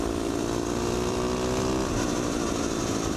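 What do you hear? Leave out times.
Pit bike's Piranha 140cc single-cylinder four-stroke engine pulling away through the gears.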